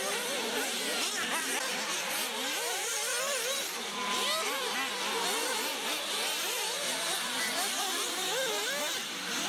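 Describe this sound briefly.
Several nitro-powered off-road RC buggies racing, their small engines revving up and down in overlapping high whines.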